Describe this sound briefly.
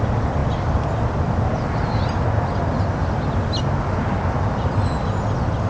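Scattered short, high bird chirps and calls over a steady low background rumble.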